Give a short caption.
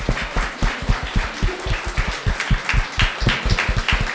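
Audience applauding.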